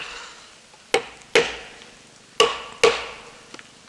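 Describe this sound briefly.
Wood being split by batoning, a knife struck through a stick with a wooden baton.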